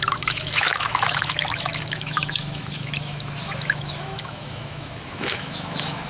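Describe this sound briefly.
Water sloshing and splashing in a plastic basin as hands stir and rinse a heap of cleaned frogs.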